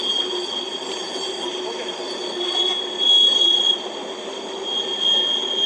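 Passing freight train, its steel wheels squealing against the rails in steady high-pitched tones over the rumble of rolling cars. The squeal swells loudest about three seconds in.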